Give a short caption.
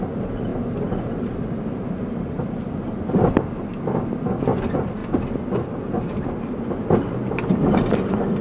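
A car being driven: its engine runs steadily over tyre and road noise.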